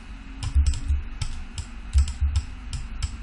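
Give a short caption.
Irregular clicking of a computer keyboard and mouse, some clicks with soft low thumps under them.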